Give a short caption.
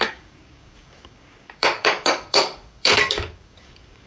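Fidget toys clicking and clinking in quick bursts.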